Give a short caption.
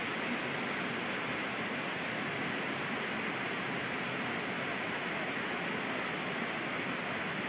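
Water pouring over a low river dam spillway: a steady, unbroken rush.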